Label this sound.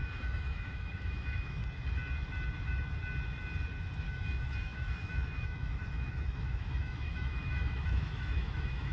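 locomotive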